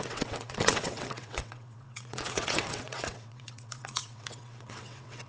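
A man biting into and chewing crunchy food: irregular crisp crunches and clicks.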